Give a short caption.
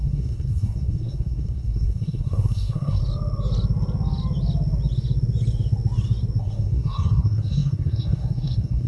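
Bulbul nestlings begging.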